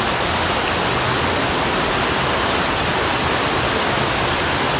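Mountain stream water rushing steadily, an even wash of running water.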